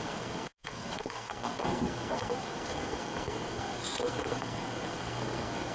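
The sound cuts out for an instant about half a second in, then a run of small, sharp clicks and knocks for about three seconds, over a steady hiss.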